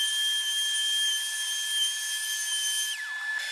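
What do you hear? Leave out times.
DeWalt random orbital sander running on pine boards with a steady whine and sanding hiss.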